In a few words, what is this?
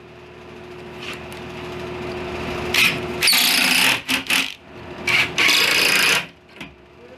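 cordless drill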